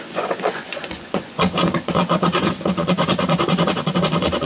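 Small screwdriver tip scraping the blackened surface of a metal electrode to bare metal. A few light clicks, then from about a second and a half in a rapid, even run of short scraping strokes.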